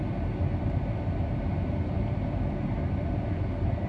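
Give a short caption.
Boeing 757-200's jet engines running at taxi power, heard from inside the passenger cabin as a steady low hum with a faint steady whine above it, while the airliner taxis before takeoff.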